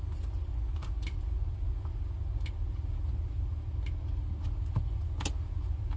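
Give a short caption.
A steady low rumble with a few faint clicks and scrapes, as a tape-wrapped transducer cable is pushed up through a hole in a boat compartment and rubs against its edges.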